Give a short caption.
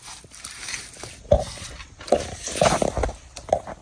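Asian water monitors feeding on raw chicken gizzards and livers: irregular clicks and knocks of jaws and claws at the food plate.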